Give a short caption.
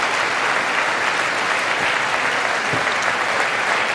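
A large audience of lawmakers in a legislative chamber applauding, a steady, sustained round of clapping.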